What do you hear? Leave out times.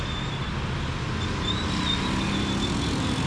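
Motorcycle engine running under way, heard through wind and road noise, its note shifting up and down with throttle and speed.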